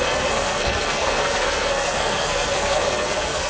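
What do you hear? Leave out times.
Heavy truck engine running steadily.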